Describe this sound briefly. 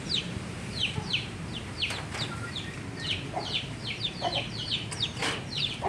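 Birds peeping continuously.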